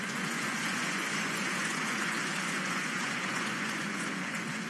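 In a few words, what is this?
crowd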